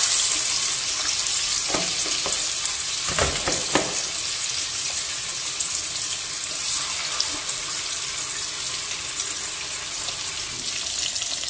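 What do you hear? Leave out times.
Marinated chicken pieces shallow-frying in hot oil with curry leaves.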